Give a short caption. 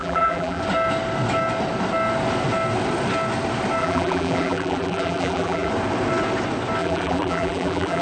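Japanese level-crossing alarm ringing in a fast repeating chime as a Seibu 10000 series electric train rumbles past, its wheels clacking over the rail joints.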